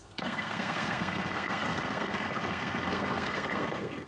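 Two compact Invi Nano hookahs bubbling as both smokers take one long draw through their hoses at once. The water in the small glass bases rattles steadily from about half a second in and stops near the end.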